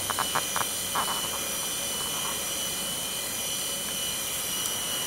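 A steady chorus of insects, with a few short clicks and a brief rustle in the first second and a half.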